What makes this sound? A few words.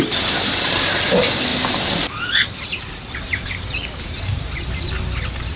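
bird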